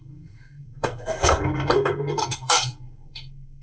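Stovetop pressure cooker lid being twisted open and lifted off: a run of metal scrapes and clicks over about two seconds, ending in a sharper clank.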